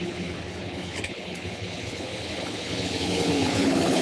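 A motor vehicle's engine, getting louder from about three seconds in with a wavering, gliding pitch, over a steady low hum.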